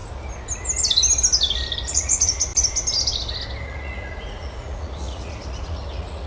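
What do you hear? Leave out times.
Steady low hum with three short bouts of bird chirping, high and quick.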